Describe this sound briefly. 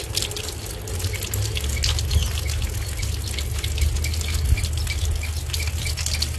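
Outdoor ambience at a tidal salt pond.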